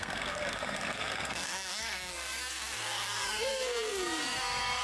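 Small two-stroke engines of 1/5-scale RC race cars launching at full throttle: a rapid, rough buzz that climbs sharply in pitch about one and a half seconds in, then holds at a high, steady pitch as the cars race away.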